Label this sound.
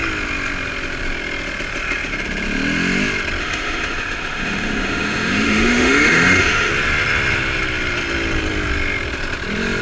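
dirt bike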